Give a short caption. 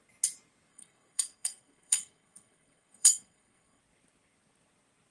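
Metal spoon clinking against a ceramic bowl while scooping food.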